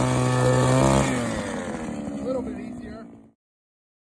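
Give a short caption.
Small two-stroke engine of a gas-powered ice auger running at speed as it bores through thick lake ice.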